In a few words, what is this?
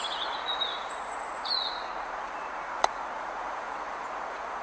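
croquet mallet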